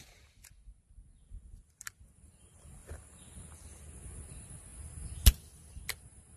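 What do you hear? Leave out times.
Suppressed Nagant M1895 revolver (7.62×38mmR) firing through a Dead Air Wolf 9SD suppressor.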